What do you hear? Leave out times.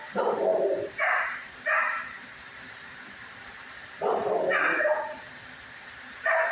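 Dog barking in short, irregular bursts, about a dozen barks in all, some single and some in quick runs of two or three.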